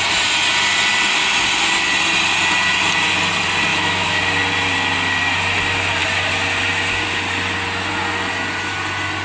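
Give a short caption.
Kubota DC-70 Plus combine harvester's diesel engine and threshing machinery running steadily with a constant low hum.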